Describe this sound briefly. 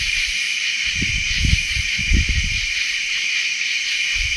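Night insect chorus.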